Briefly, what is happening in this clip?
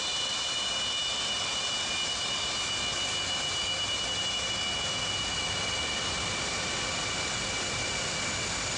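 Aircraft engines running loud and steady, with several high whining tones held at constant pitch.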